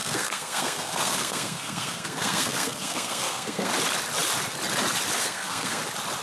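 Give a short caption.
Wind buffeting the microphone in uneven gusts over the rush of choppy water along the hull of a small 20.5-foot sailboat under sail.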